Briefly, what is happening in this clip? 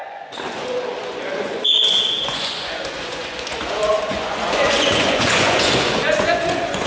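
Floorball game sounds in an echoing sports hall. Players shout and call out over repeated sharp clacks and knocks of sticks and the plastic ball.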